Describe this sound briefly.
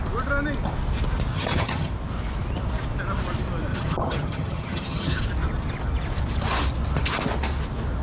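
Sharp knocks of cricket balls striking bats and bouncing on the artificial net pitch, scattered irregularly.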